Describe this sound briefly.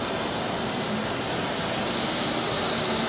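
Steady din of a busy exhibition hall: a constant wash of hall noise and crowd background with no clear single source.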